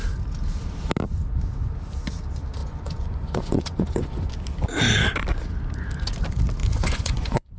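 Handling noise from hands working with an LED light bar and adhesive foam strip: scattered clicks and knocks, one sharp click about half a second in, over a steady low rumble.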